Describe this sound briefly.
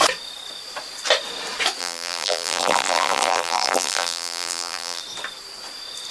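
Piglets being caught and handled.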